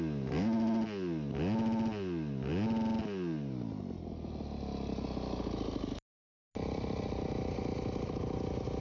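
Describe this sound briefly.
Yamaha YZ250F dirt bike's single-cylinder four-stroke engine running under the rider, heard from the on-board camera.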